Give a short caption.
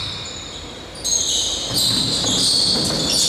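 Basketball game sounds on an indoor court: sneakers squeaking on the floor in many short, high squeaks one after another, with a ball bouncing.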